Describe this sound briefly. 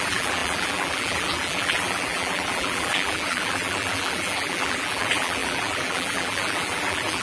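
Steady heavy rain falling on gravel and puddled ground.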